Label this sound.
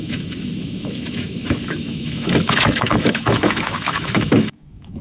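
fish handling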